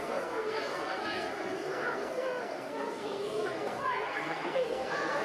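Indistinct chatter of many voices at once, children's voices among them.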